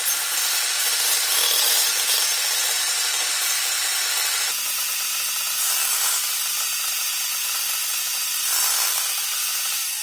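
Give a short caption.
Table saw running and crosscutting a wooden board at 45 degrees on a crosscut sled: a steady, loud saw noise with a low motor hum.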